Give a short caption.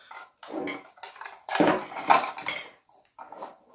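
US-52 motor speed controller housing being prised open with a screwdriver and its cover pulled off.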